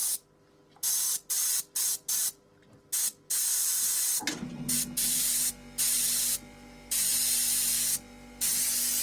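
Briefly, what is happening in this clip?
Airbrush spraying thinned paint in short hissing bursts, switching on and off as the trigger is worked.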